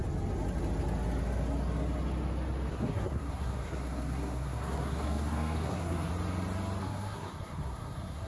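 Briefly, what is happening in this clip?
Old military jeep driving on a gravel road.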